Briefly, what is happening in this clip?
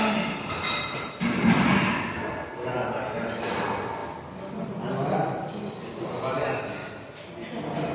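A man breathing hard and grunting with effort through a set of preacher curls on a weight machine.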